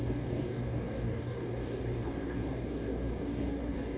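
Aquarium air system running: steady bubbling and churning water from airlines feeding the tanks, over a low steady hum.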